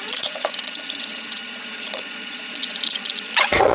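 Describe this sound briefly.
Light clicks and rattles of a plastic lantern housing and a lithium battery pack with its cables being handled.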